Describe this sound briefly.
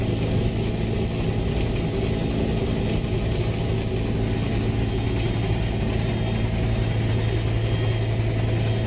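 Helicopter cabin noise in flight.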